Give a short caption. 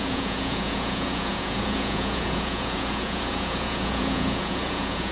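Stainless-steel toilet of a Metro-North Comet II rail car flushing.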